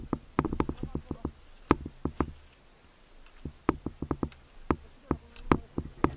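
Irregular knocks and clunks as a motorcycle jolts slowly over a rough, overgrown dirt trail, several sharp knocks a second in uneven clusters.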